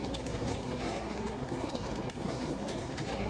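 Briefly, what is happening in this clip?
A plastic spoon stirring a liquid marinade in a glass bowl, with continuous rapid clicking and scraping against the glass and liquid sloshing.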